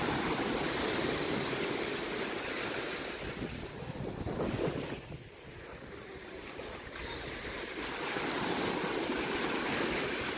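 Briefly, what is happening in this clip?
Small waves breaking and washing up a sand beach.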